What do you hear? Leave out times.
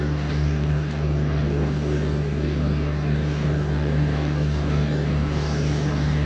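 Generator engine running with a steady low drone.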